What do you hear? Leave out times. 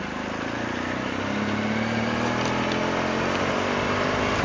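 BMW R1200GS Adventure motorcycle's boxer twin engine running as the bike is ridden, its pitch rising and falling with the throttle.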